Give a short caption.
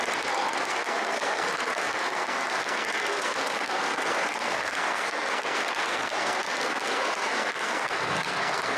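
Audience applauding, a steady round of clapping from a large crowd.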